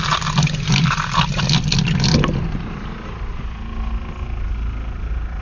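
Water from the faucet splashing steadily into a stainless steel sink, a strong flow fed by a newly replaced RV water pump. The splashing stops about two and a half seconds in, leaving a faint low hum.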